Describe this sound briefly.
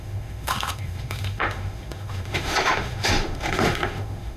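Oyster knife prying open an Akoya pearl oyster against a wooden cutting board.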